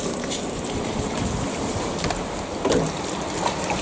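Motor cruiser under way: the steady low noise of the boat running through the water, with wind on the microphone. Two short knocks come a little past two seconds in and again near three seconds.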